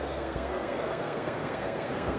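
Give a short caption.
Steady, even background hiss with a few faint short clicks.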